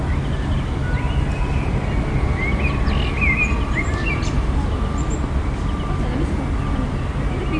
Jardin Botanique de Strasbourg par une journée ensoleillée